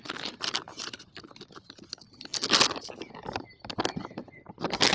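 Plastic groundbait packets crinkling and rustling as they are handled and opened. The crackling comes in irregular bursts, louder about halfway through and again near the end.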